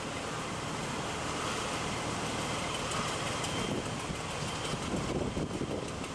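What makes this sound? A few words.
fire truck engine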